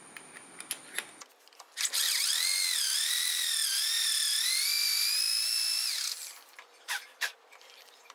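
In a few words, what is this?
power drill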